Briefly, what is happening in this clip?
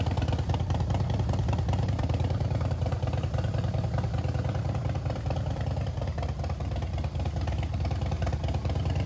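Harley-Davidson CVO Springer's 110 cubic inch Twin Cam V-twin idling steadily through an aftermarket Freedom exhaust.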